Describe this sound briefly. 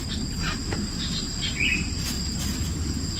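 A steady, high-pitched chorus of crickets or similar insects.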